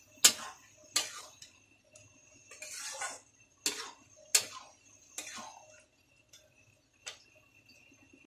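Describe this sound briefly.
Metal spatula stirring peas and paneer cubes in gravy in a metal kadai, scraping and clinking against the pan in a string of irregular strokes.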